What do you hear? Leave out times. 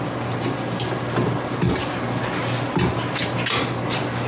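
A few sharp metal knocks and clinks as a KitchenAid tilt-head stand mixer's head and wire whisk are raised and lowered against the stainless steel bowl.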